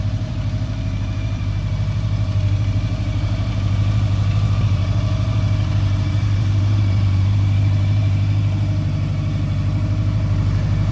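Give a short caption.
Honda CB1100's air-cooled inline-four engine idling steadily through its twin chrome silencers.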